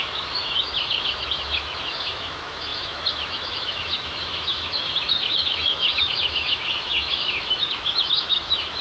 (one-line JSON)
{"title": "Early Morning Birds, Santa Fe", "latitude": "35.69", "longitude": "-105.95", "altitude": "2111", "timezone": "GMT+1"}